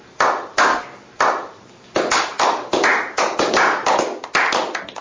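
Slow clap by a small group of men: single hand claps about a second apart at first, quickening into a faster, overlapping round of clapping from about two seconds in.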